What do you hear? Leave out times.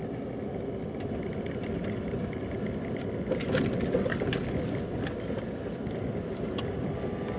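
In-cab road noise of a high-clearance vehicle driving on a dirt road: a steady rumble of engine and tyres, with scattered rattles and clicks.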